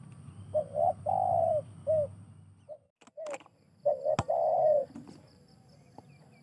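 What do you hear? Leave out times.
A dove cooing: low, short, arched coos repeated in clusters of two or three.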